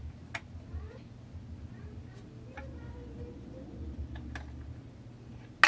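Sparse light clicks and taps of a wrench and metal parts being handled on a bare chainsaw crankcase while the degree wheel is turned by hand, with one sharper click just before the end.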